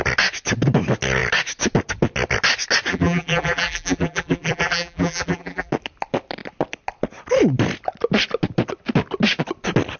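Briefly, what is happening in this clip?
Human beatboxer performing into a handheld microphone: a fast, irregular run of sharp mouth-percussion hits mixed with pitched vocal sounds that glide up and down in places.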